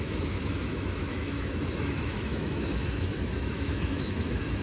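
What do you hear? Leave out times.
A train rolling steadily past for the whole stretch, its wheels rumbling on the rails, with short high wheel squeals now and then.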